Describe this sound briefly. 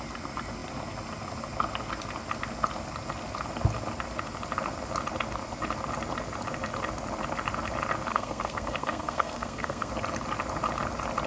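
Pot of thick vegetable soup simmering on the stove, a steady crackling patter of small bubbles popping at the surface that gets a little busier as it goes.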